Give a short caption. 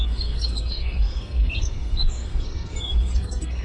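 Outdoor ambience: small birds chirping on and off over a low steady rumble.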